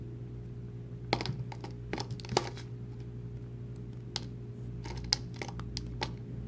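Dry, crumbly recycled soap flakes crushed and crumbled between the fingers, giving clusters of small crisp crackles and snaps with short pauses between them.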